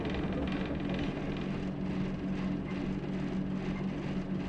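Diesel multiple unit's underfloor engine running steadily, heard from inside the passenger saloon, with a steady low hum and a rhythmic beat about two or three times a second.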